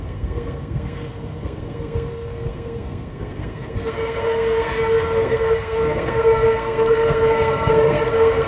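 Hakone Tozan Railway electric train approaching round a sharp curve, its wheels giving a steady high squeal over a low rumble. The squeal grows much louder about halfway through as the train nears.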